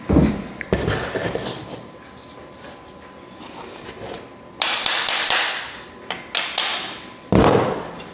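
A small hammer tapping on an antique wooden plow plane: a quick run of sharp taps about halfway through, a few more after, and a heavier knock near the end. Knocks and rustling from the plane being handled on the bench come about half a second in.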